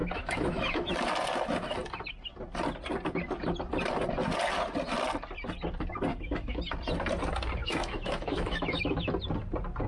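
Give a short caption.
Young 45-day-old Golden Laced Polish chickens clucking as they peck at gravel, over a steady patter of small clicks.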